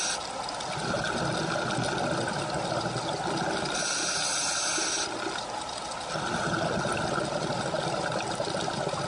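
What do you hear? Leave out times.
Scuba diver breathing through a regulator underwater.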